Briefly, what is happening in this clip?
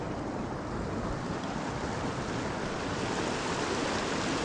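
Small mountain stream running fast, a steady rushing of water.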